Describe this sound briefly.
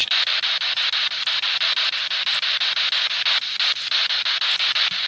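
Spirit box sweeping through radio stations: steady hissing static chopped into rapid, even pulses. The investigators take a fragment of it for a man's voice saying 'nie idź tu' ('don't go here').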